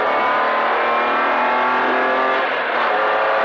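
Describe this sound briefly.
BMW E30 rally car's engine pulling hard under full acceleration, heard from inside the stripped cabin, its pitch climbing steadily.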